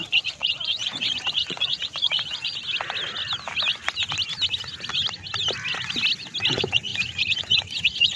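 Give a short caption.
A flock of domestic chicken chicks peeping continuously, many short high cheeps overlapping in a dense chorus.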